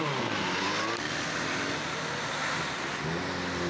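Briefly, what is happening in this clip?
Car engines accelerating past at close range, their pitch rising as they pull away.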